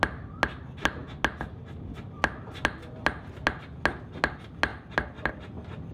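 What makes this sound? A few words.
hammer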